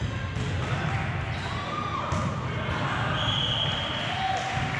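A volleyball being hit and bouncing on the gym floor, giving a few sharp impacts over a background of voices. There are a few brief high squeaks.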